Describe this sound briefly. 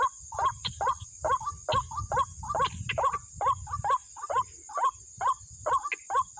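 White-breasted waterhen (ruak-ruak) calls.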